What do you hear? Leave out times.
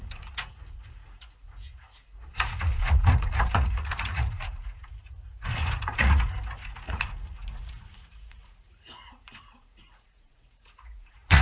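Willow twigs and branches snapping and rustling in irregular bursts as a person forces a way through dense scrub and onto a rope net.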